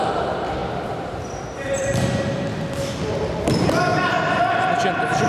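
Futsal ball being kicked and bouncing on the sports-hall floor, echoing in the large hall, with players shouting.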